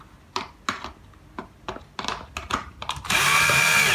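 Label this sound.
drill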